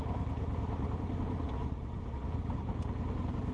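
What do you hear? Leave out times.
Kawasaki Vulcan 2000's big V-twin engine running under way, heard from the rider's seat. It is steady, with a few brief dips in level as the throttle eases and opens again.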